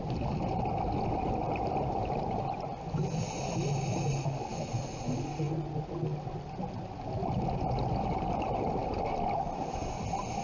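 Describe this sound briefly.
Scuba diver breathing through a regulator, heard underwater.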